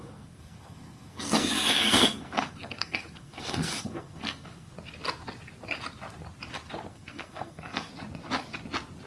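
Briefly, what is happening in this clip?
Close-up chewing of braised aged kimchi and pork: wet, crunchy mouth sounds with many short clicks.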